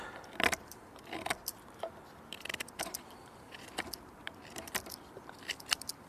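Taxus Wisdom bushcraft knife whittling a point on a wooden tent stake: a run of short, irregular shaving scrapes as the blade takes curls off the wood, the strongest near the start.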